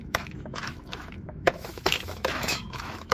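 Dog food being stirred and mixed in a bowl: irregular scraping, clicking and crunching.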